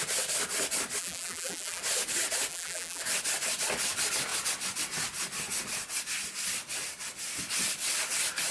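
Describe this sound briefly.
Hands rubbing quickly back and forth over watercolour paper, lifting off dried masking fluid.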